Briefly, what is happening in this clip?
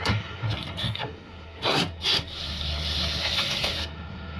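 Clicks, knocks and scraping of hand tools and parts being handled while engine-bay components are unfastened, with a low steady hum underneath.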